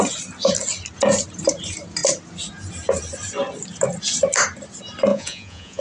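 Hand-mixing a raw steak in marinade in a stainless steel bowl: irregular wet slaps and squelches of the meat with knocks against the metal bowl, roughly two a second, the loudest knock near the end.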